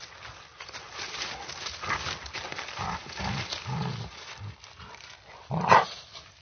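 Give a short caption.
Two Rottweilers play-growling in short low rumbles while they tug at a stick between them.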